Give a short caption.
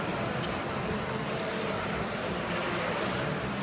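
Steady, loud din of a large exhibition hall: a low machine hum under general noise, with faint high whines that rise and fall.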